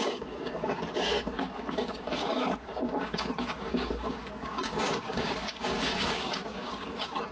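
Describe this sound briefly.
Instant cup noodles being slurped and chewed close to a clip-on microphone: a run of irregular wet slurps and mouth noises.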